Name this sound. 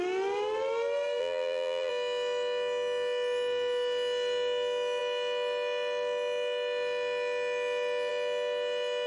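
siren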